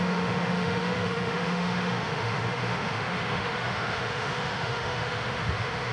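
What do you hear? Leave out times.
John Deere 8R-series tractors and pull-type peanut combines running at work across the field: a steady machinery drone with a constant hum.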